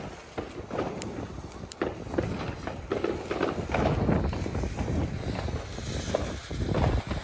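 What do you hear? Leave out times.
Fireworks going off: a ground fountain spraying sparks, with dense, irregular crackling and many sharp bangs.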